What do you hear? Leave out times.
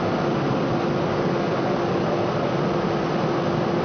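Steady, loud machinery noise of an automated production line processing electric-motor stators.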